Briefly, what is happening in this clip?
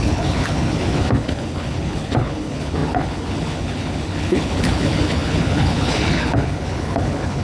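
Large knife chopping through fresh tuna loin and striking a wooden chopping block: about seven sharp knocks at irregular intervals, over a steady low background rumble.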